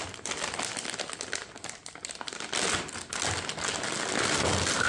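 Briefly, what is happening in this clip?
Clear plastic bag of cables and connectors crinkling as it is handled and opened.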